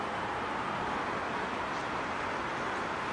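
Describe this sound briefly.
Metro X'trapolis electric train accelerating at the platform.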